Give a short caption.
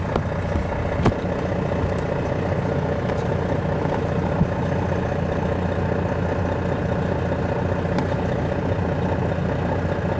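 Detroit Diesel Series 60 diesel engine of an MCI D4000 coach, heard inside the cabin from the back seat, running with the bus under way.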